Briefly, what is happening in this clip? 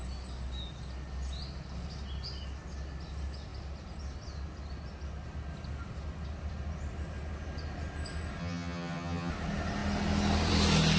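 Low, steady rumble of a jet airliner on final approach, still some way off, over outdoor background noise.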